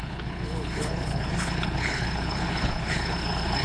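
Sonalika DI-750 III tractor's diesel engine running steadily as it pulls a disc harrow, with faint voices about a second in.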